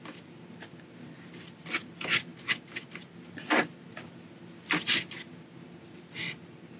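Flat watercolor brush working paint, a string of short, faint scratchy strokes on the paper and in a metal palette tin, with a sharper click about three and a half seconds in as the brush picks up paint from the palette.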